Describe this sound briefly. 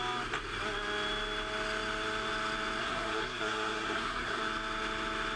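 Formula Mazda race car's two-rotor Mazda rotary engine heard from the car at speed.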